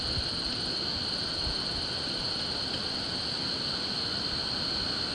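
Summer outdoor ambience of insects: a steady high-pitched buzz and, above it, a fast pulsing trill that breaks off briefly about half a second in, over a light rumble of wind on the microphone.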